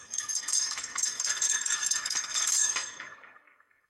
spoon on cup transformation - excited
Transformation 3 of the sound of a spoon stirring in a cup
alert, cup, excited, spoon